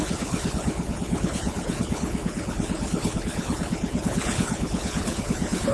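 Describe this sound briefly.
Small engine of an outrigger boat (bangka) running steadily under way, a fast, even chugging.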